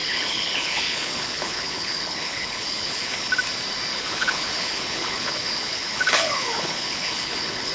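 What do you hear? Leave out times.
Steady outdoor insect chorus, a continuous high drone.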